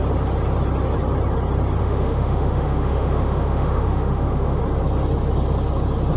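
Diesel semi-truck engine idling with a steady low rumble. It cuts off abruptly near the end.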